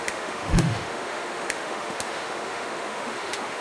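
Steady rushing wind noise on the microphone, with one low thump a little under a second in and a few light footstep ticks on the dirt trail.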